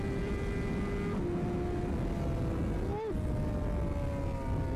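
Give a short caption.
BMW S1000 inline-four engine heard from the rider's seat under way.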